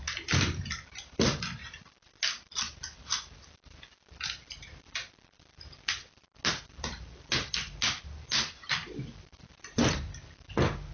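Plastic K'nex pieces being handled and snapped together: a run of about twenty short, sharp clicks at an irregular pace.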